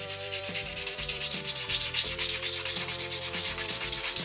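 Sandpaper scrubbed rapidly back and forth over the hard lacquer coat of a wooden fishing lure: a fast, even, scratchy rasp of several strokes a second, getting more vigorous about a second in. It is an abrasion test of the thick lacquer.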